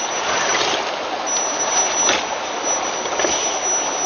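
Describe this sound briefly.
A stream running over stones, with the thin high whine of a radio-controlled crawler's electric motor starting and stopping as it is driven.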